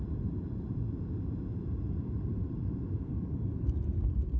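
Steady low rumble inside the cabin of a Boeing 737 MAX 8 on the ground after landing, with a couple of light clicks or rattles near the end.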